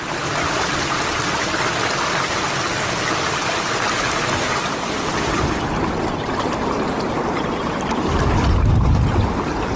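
The River Calder's water running steadily. Some low rumbling comes in over the last two seconds.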